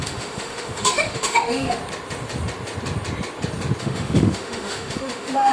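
Short, indistinct children's voices, a couple of brief utterances, over a steady low rumbling background.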